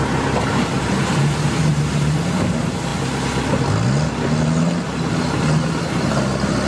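Sherp ATV's small diesel engine running under load as the machine drives over rough ground, with a rushing noise throughout. The revs climb sharply about three and a half seconds in, settle, then dip and pick up again near the end.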